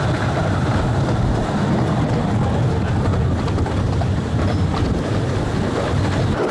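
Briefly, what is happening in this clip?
Train on the 15-inch-gauge Ravenglass and Eskdale Railway running along the track with a steady rumble and wheels clattering over the rails.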